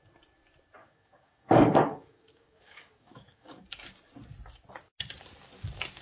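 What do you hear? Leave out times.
Silicone spatula scraping and folding thick cream cheesecake filling in a glass bowl.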